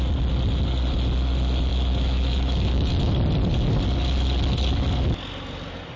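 Heavy military truck's diesel engine running with a steady low drone, with wind on the microphone; about five seconds in it drops suddenly to a quieter, steady engine sound.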